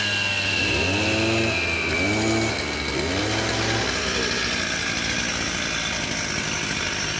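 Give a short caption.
Stihl TS 420 two-stroke cut-off saw cutting through patio pavers, its engine revving up and dropping back several times with long stretches at high speed in between.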